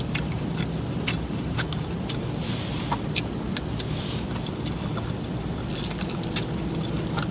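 Close-up eating sounds: a fork scraping and scooping through a Chipotle bowl of rice, chicken, cheese and sour cream, with small clicks and chewing, over a steady low rumble.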